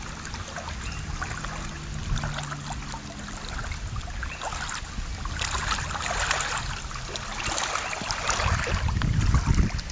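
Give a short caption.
Small waves lapping against a lake shore, with low rumbles and a few sharp clicks.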